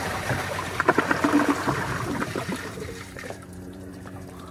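Three toilets (Western Pottery, American Standard Cadet Pro and Kohler) flushing at once, with water rushing and gurgling down the bowls to carry away test sponges. About three seconds in the rush dies down to a quieter steady hiss and hum as the tanks refill.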